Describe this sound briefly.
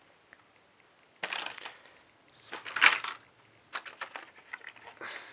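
Hands handling small plastic Thomas Minis toy engines and their packaging: short rustles.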